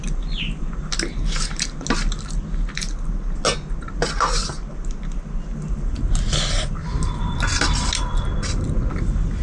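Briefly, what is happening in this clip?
Someone eating: chewing and mouth sounds, with irregular short clicks and scrapes of dishes.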